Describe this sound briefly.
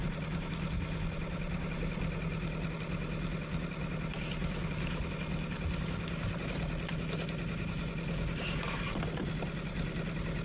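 Boat motor running steadily at trolling speed, a low even hum, with a few sharp clicks scattered through.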